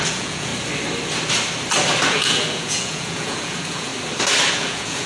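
Cables being unplugged from a projector's rear ports and handled on a metal table: a few sharp clicks and knocks, the loudest about four and a half seconds in.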